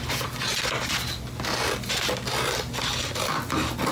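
Scissors cutting through a sheet of printer paper, a run of repeated snips as the blades close stroke after stroke along the line.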